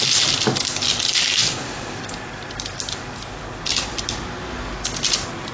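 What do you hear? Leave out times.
Metal spoon scraping and clinking against the mixing bowl and the paper-lined plate as sticky salmon fishcake mixture is scooped out and spooned onto the plate.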